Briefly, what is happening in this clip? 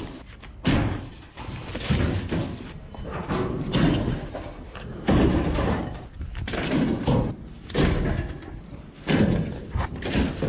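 Rusty scrap bicycles and metal junk thrown into a steel skip full of other bikes.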